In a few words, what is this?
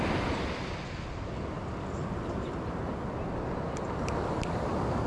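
airplane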